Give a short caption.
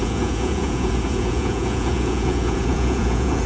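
Tennant 830-II street sweeper running steadily, its engine droning under the rushing of the rotating gutter broom brushing the wet pavement.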